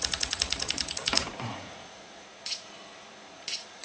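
Slide potentiometers of a graphic equalizer clicking fast and evenly as they are worked back and forth by hand to spread WD-40 through the stiff, noisy tracks. The clicking stops about one and a half seconds in, and a few short hisses from a WD-40 spray can follow.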